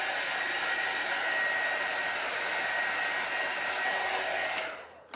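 Handheld electric hot-air blower running steadily, a rush of air with a thin whine, blown over a wet white base coat to dry it. It winds down and stops about four and a half seconds in.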